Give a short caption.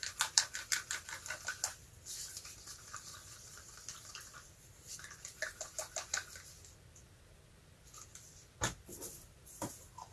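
Wooden craft stick stirring metallic acrylic paint in a cup: faint, rapid scraping and ticking of the stick against the cup, in two spells.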